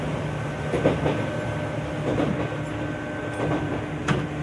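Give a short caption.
Izukyu 2100 series electric train, a rare low-tone car whose TDK806-series traction motors sound like the JNR MT54, running at a steady speed and heard from inside the car. A steady low motor and gear whine sits over rumbling wheel and track noise, with occasional irregular clicks from the rails.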